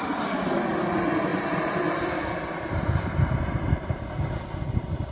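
Radio-controlled model BD-5 aircraft flying past: its motor tone swells and then falls in pitch as it goes by. A gusty low rumble follows from about halfway through.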